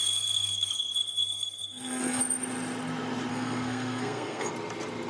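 Metal lathe turning the bore of a steel truck wheel hub: a thin, high-pitched whine from the cutting tool for about two seconds, then the lathe running on with a steadier, lower hum once the tool is out of the cut.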